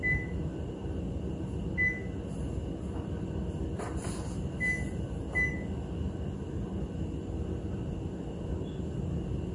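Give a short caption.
Epson ET-15000 printer's control panel beeping as its touchscreen is tapped: seven short, high beeps at uneven intervals over a steady low hum, with a couple of soft clicks.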